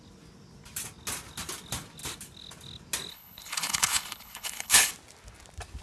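Wire cage trap rattling and clicking as its door is opened, then paper rustling as a cat scrambles out over the newspaper lining, with a sharp loud click about four and a half seconds in. Four short high chirps sound in the middle.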